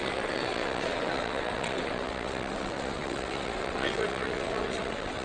Airport Marrakesch-Menara - great hall ambience, ground floor
while recording the hum of this airport, i was wondering about the similarity of controled and regulated airport ambiences in general.
(Sony D50, OKM2)
1 March, 10:35